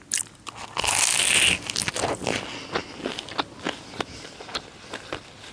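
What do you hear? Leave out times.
Someone biting into something crunchy close to the microphone.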